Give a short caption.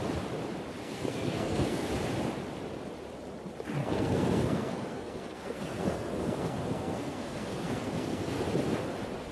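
Ocean surf.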